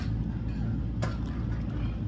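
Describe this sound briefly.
A steady low mechanical rumble, like an engine running, with scattered light clicks and knocks.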